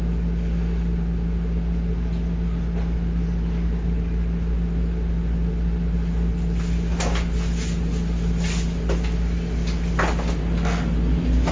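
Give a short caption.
Steady low hum of a room air conditioner.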